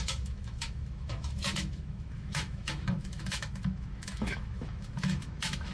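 Freshly lit kindling fire crackling and popping irregularly inside a small stainless-steel Winnerwell camp wood stove, over a low steady rumble as it catches. A louder metal knock comes about four and a half seconds in as the stove door is handled.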